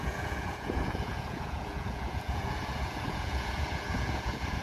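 Takeuchi TB290 amphibious excavator's diesel engine running steadily as the machine swings its upper structure and boom round, with wind buffeting the microphone.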